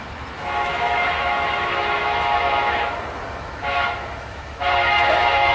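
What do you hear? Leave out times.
Distant approaching train's horn sounding the grade-crossing signal: two long blasts, a short one and a final long one, each a chord of several tones.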